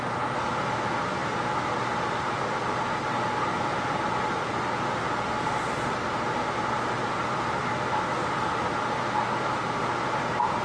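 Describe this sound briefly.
Steady mechanical noise, as from a fan or ventilation running in a small room, unchanging throughout.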